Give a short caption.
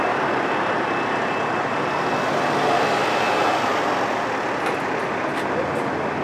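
Truck-show ambience: diesel truck engines idling steadily, with background voices.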